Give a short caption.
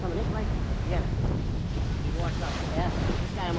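Strong wind buffeting the microphone over the steady noise of heavy storm surf breaking on rocks, with faint voices talking now and then.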